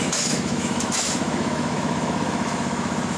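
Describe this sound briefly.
Steady drone of machinery running.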